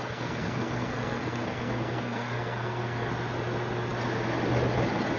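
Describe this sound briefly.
Milling machine face-milling a 6061 aluminum plate with a face mill under cutting fluid: the belt-driven spindle and motor run steadily with continuous cutting noise on a light cut.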